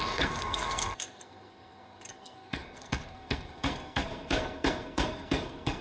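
Power hammer striking a red-hot steel bar, drawing a taper on its end. After near silence, faint, evenly spaced blows begin about two and a half seconds in, about three a second, each a sharp knock with a short ring.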